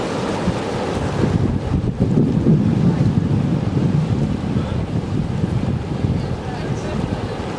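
Wind buffeting the microphone, in gusts that are strongest about one and a half to four and a half seconds in, over a steady wash of surf and shallow river water flowing into the sea.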